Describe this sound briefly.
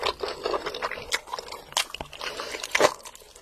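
Close-up eating sounds: a person chewing and biting mouthfuls of biryani and curry eaten by hand, a dense run of small clicks and crunches.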